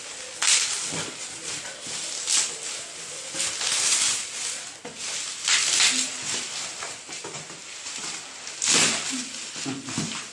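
Bubble wrap and plastic packaging crinkling and rustling as it is pulled out of a cardboard box, with a few sharp crackles spread through.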